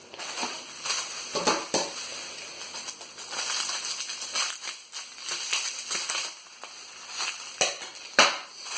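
Plastic bubble wrap and packing paper crinkling and rustling as wrapped bundles are handled in a cardboard box, with a few sharp crackles, the loudest about eight and a half seconds in.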